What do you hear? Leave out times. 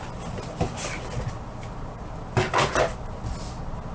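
Handling noise: several short, light knocks and clicks of things being picked up and set down, coming in small clusters with quiet between them.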